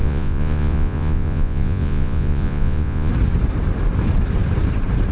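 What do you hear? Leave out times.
Steady rush of wind and road noise from a maxi-scooter cruising at highway speed, heaviest in a low rumble of wind buffeting the microphone, with the engine's drone buried in it.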